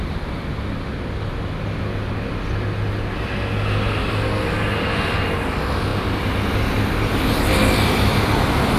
Sec., Jiaoxi Rd., Jiaoxi Township - At the roadside
At the roadside, in front of the Convenience Store, Very hot weather, Traffic Sound